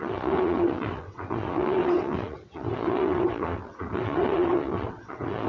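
Washing machine agitating a tub of soapy water: churning and sloshing water with a short low motor hum, swelling and dropping in a regular rhythm about every second and a quarter.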